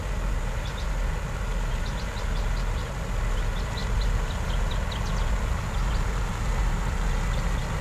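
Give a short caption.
Low, steady drone of a passing tanker ship's engine.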